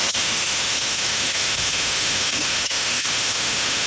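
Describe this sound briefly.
Pieces of raw chicken sizzling in a hot nonstick frying pan: a steady hiss with faint scattered pops.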